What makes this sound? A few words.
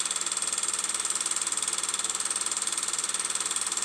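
hiss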